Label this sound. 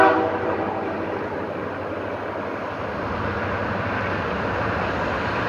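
train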